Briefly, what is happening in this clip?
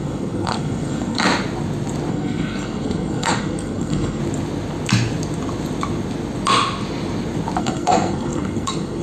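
Close-up crunching and chewing of pressed edible clay with a cream.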